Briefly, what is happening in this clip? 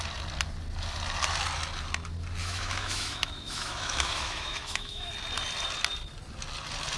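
Toy remote-control car's small electric motor whirring in repeated short runs as it drives about on a wooden floor, with scattered clicks over a low steady hum.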